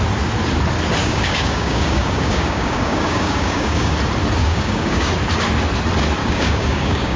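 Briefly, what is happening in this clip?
A train rolling past at the crossing, its wheels making a steady loud rumble on the rails, with scattered clicks and clacks.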